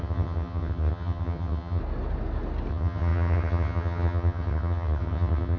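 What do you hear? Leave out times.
Diesel shunting locomotive engine running under load with a deep rumble as it moves a dead Garratt steam locomotive.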